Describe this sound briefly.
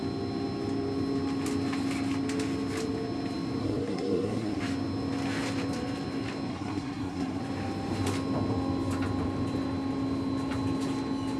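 Inside a German ICE3 high-speed electric train as it pulls away: a steady electrical hum with traction motor whine that rises slowly in pitch as the train gathers speed, and a few short clicks from the running gear.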